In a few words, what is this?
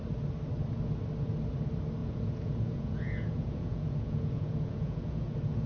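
room tone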